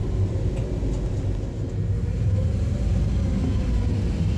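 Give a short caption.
VIA Rail's Canadian passenger train running, a steady low rumble heard on board.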